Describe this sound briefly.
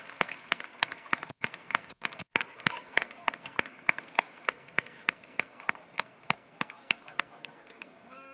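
Applause from a small audience, individual hand claps distinct and irregular.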